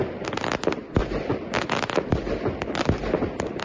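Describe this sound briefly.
A 36-shot, 1-inch-calibre fireworks cake firing in rapid succession.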